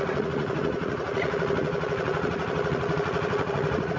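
Outboard motor of a small wooden river boat running steadily under way: a constant, even engine drone with rapid firing pulses and no change in pitch.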